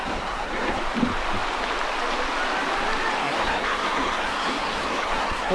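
Creek water rushing over rocks in a steady wash.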